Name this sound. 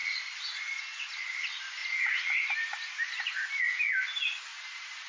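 bird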